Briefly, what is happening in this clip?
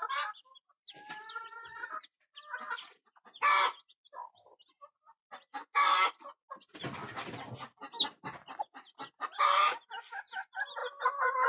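A brood of newly hatched chicks peeping together, mixed with a mother hen's clucks.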